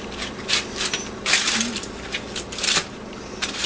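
Aluminium foil crinkling and rustling in irregular short bursts as a hand pulls at a foil-wrapped rack of ribs.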